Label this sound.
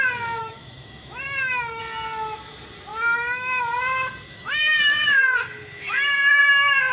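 cat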